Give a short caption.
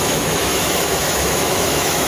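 Handheld gas blowtorch burning with a steady loud hiss as its flame singes the quills and hair off a porcupine carcass.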